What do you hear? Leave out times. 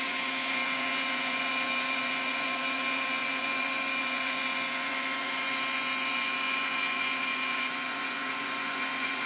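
Preethi Zodiac 2.0 1000-watt mixer grinder running at a steady high speed, grinding rice to flour in its stainless steel jar, with a steady whine.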